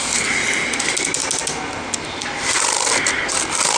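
Keys on a Compaq Presario CQ40 laptop keyboard clicking: a quick run of taps about a second in, then two dense rattling bursts of rapid key presses, near the middle and near the end.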